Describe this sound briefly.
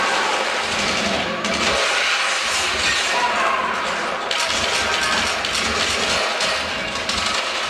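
The dance's recorded soundtrack played loud over the hall's loudspeakers: a dense, noisy mix with no clear tune or voice, with a few faint knocks.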